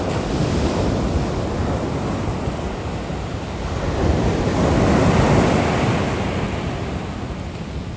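Ocean shore break: small waves breaking and washing up the beach, a surge of surf that swells to its loudest about halfway through and then eases off.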